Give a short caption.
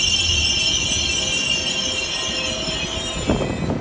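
Trenitalia regional train with an E.464 electric locomotive running slowly along the platform.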